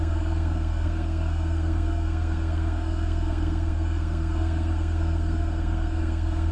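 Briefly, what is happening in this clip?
Steady drone of a single-engine light aircraft's piston engine and propeller in flight, heard from inside the cockpit: a strong low hum that does not change.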